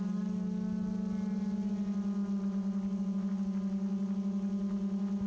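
Small quadcopter drone's propellers humming steadily in flight, a loud low hum with a fast, even throb.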